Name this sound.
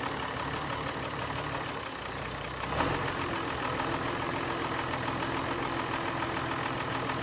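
tractor engine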